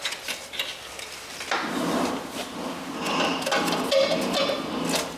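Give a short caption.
Ratchet and slotted oxygen-sensor socket working an oxygen sensor loose from the exhaust manifold.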